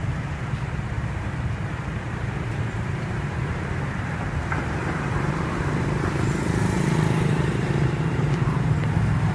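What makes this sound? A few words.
traffic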